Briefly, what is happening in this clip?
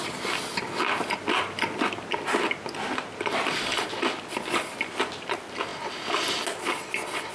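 A man chewing a mouthful of hot grilled-vegetable pizza: quiet, irregular wet smacks and clicks of the mouth.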